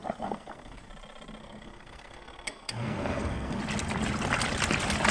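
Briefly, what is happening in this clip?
Water sloshing and churning in the wash tub of a Costway twin-tub portable washing machine as its agitator swishes clothes through clean rinse water.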